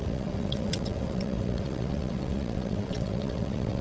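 Steady low hum inside a car, with a few faint ticks.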